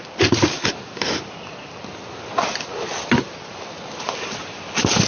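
Dry leaf litter and undergrowth rustling and crackling in short scattered bursts as someone crouches and moves through it, with one sharp click a little over three seconds in.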